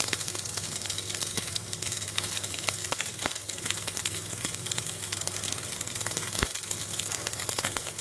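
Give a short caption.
Flux-cored arc welding.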